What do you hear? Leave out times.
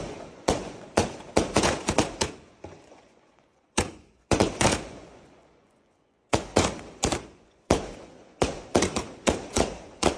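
A 240-shot firework cake firing shell after shell.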